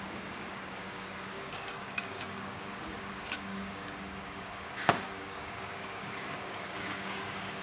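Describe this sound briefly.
Steel parts clinking and knocking together as a ball bearing and a shaft assembly are handled and fitted into a welded steel bracket: a handful of sharp metallic clicks.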